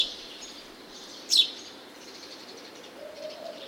Shaikh Hamad Causeway, Manama, Bahreïn - Novotel Al Dana Resort - Barhain
Novotel Al Dana Resort - Barhain
Ambiance du matin du balcon de ma chambre d'hôtel